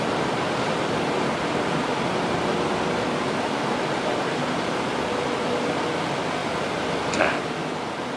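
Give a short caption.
A steady, even hiss like rushing air.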